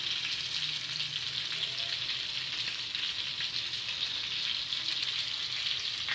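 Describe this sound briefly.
A steady, even hiss with a faint low hum underneath.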